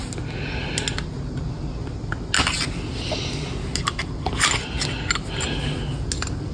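Light, scattered clicks and taps of a thin metal pick tool and small parts against a brake proportioning valve body as it is handled during assembly, with two sharper clicks about two seconds apart near the middle.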